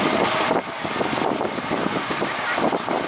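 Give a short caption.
Paratrooper ride spinning: steady machinery noise with the seats sweeping past in repeated whooshes.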